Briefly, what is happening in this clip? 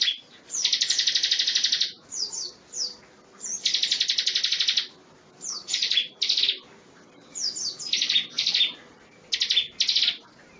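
Hill prinia (ciblek gunung) singing.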